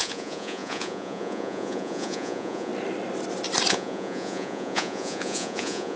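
Pokémon trading cards and their booster pack wrapper being handled: short scrapes as the cards slide out of the pack and are squared up in the hand, the clearest about four seconds in, over a steady low room hum.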